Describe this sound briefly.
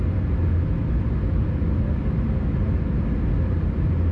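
Steady cabin drone of an Airbus A320 climbing after takeoff: its CFM56 turbofan engines and the airflow over the fuselage, heard from inside the cabin as a deep, even rumble with a steady hum above it.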